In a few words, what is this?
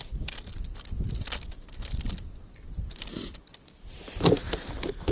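handling noise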